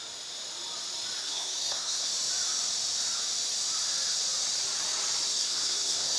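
Steady, high-pitched insect chorus, building up over the first two seconds and then holding steady, with faint scattered bird chirps beneath; the pelicans themselves make no audible sound.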